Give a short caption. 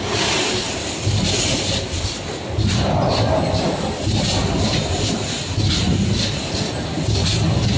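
Automatic bottle filling line running: a steady mechanical clatter with frequent irregular clicks and knocks as bottles move along the conveyor and through the machine, over a faint steady high whine.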